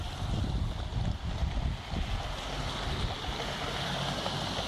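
Wind buffeting the microphone over steady traffic rumble, with the hiss of a car's tyres on the wet road growing louder from about three seconds in as it passes close.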